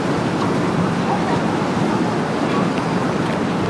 Chelsea, New York, NY, USA - Highline Walk
The High Line is a 1-mile (1.6 km) New York City linear park built on a 1.45-mile (2.33 km)section of the former elevated New York Central Railroad spur called the West Side Line, which runs along the lower west side of Manhattan; it has been redesigned and planted as an aerial greenway. The High Line Park currently runs from Gansevoort Street, three blocks below West 14th Street, in the Meatpacking District, up to 30th Street, through the neighborhood of Chelsea to the West Side Yard, near the Javits Convention Center.
I walked the extent of the Highline at different times of day, from South to North, recording the natural, human, and mechanical sounds that characterize this unique place.